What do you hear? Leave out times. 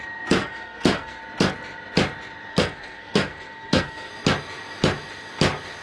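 Homemade power hammer striking a hot cut chisel into a red-hot steel leaf spring.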